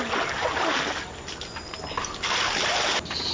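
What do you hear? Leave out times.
Water splashing and sloshing as a metal bucket is dipped into a well.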